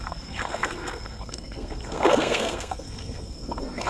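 Shallow muddy floodwater splashing and sloshing as it is stirred around a gill net, loudest a little over two seconds in.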